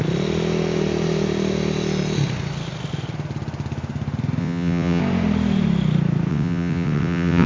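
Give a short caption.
Dirt bike engine running at a distance: a steady idle.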